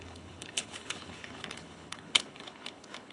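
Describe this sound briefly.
Light, scattered clicks and taps of small plastic model parts being handled, as a plastic roll-cage hoop is pressed into a plastic model car body for a test fit.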